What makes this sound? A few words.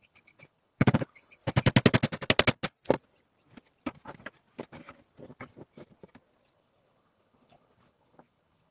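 hammer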